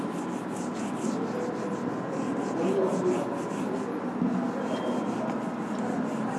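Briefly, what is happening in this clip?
Handheld whiteboard eraser rubbing across a whiteboard in repeated strokes, wiping off marker writing.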